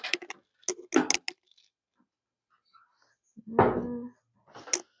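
Plant pots being rummaged through in a pile and lifted out: a rustle, then scattered knocks and clatters, with a louder clatter that rings briefly about three and a half seconds in.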